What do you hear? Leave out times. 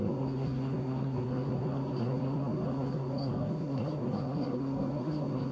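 Scania R450 truck's 13-litre six-cylinder diesel engine running at a steady speed, heard from inside the cab while cruising. A faint, regular ticking goes on above the engine sound.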